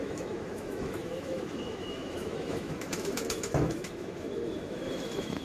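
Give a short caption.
Domestic pigeons cooing continuously, with a few sharp clicks or knocks; the loudest knock comes late on.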